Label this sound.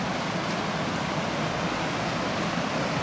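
waterfall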